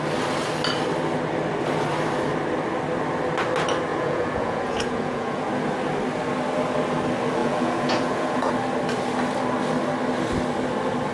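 Gas wok range burners running with a steady rush. Sharp metal clinks of a ladle against woks and pans come once about a second in, in a quick cluster of three around four seconds, and twice more around eight seconds, the last of these the loudest.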